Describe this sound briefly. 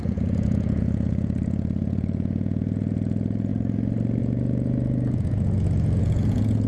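V-twin cruiser motorcycle engine running at riding speed.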